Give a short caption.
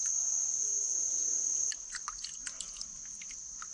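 A steady high-pitched chorus of insects, one unbroken buzzing tone.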